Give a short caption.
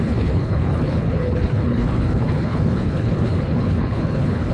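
Airbus A320 heard inside the cabin over the wing at takeoff thrust: a steady, loud engine and airflow noise through the takeoff roll, lift-off and initial climb.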